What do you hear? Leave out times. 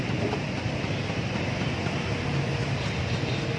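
Steady traffic rumble from motorbikes and cars on a nearby city street.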